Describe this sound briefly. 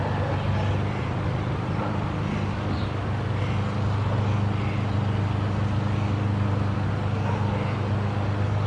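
Forest monorail car running along its rail: a steady low drive hum over a continuous rumble.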